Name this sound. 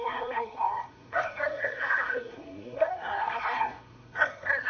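dog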